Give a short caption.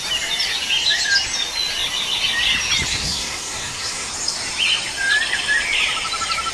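A chorus of many wild forest birds singing and calling at once: dense, overlapping chirps, trills and whistles.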